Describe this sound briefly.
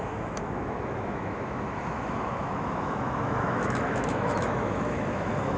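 Lockheed C-130J Hercules on landing approach, its four Rolls-Royce AE 2100 turboprops and six-blade propellers droning steadily.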